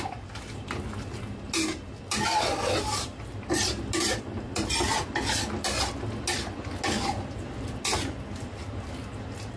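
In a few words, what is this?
wok stirring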